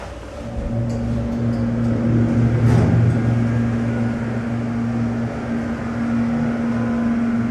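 Hydraulic elevator's pump motor starting up under the cab about a second in, then running with a steady low hum as the car climbs.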